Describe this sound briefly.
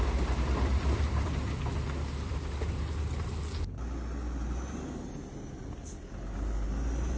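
Heavy diesel engine of earthmoving machinery running hard with a deep steady rumble.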